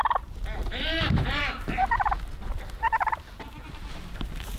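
Domestic tom turkey gobbling three times in short, rapid, rattling bursts. A lower sound with a rising-and-falling pitch comes between the first two gobbles, about a second in.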